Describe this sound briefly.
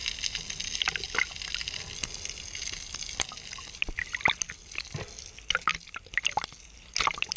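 Water noise picked up by an action camera in its housing during a shallow freedive: a steady hiss.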